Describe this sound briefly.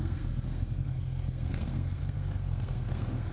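Motorcycle engines idling with a steady low rumble.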